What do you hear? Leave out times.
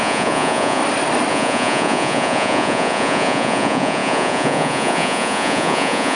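Inside the carriage of an 81-760/761 'Oka' metro train running at speed between stations: a steady, loud rush of wheel and tunnel noise with a thin, high whine over it.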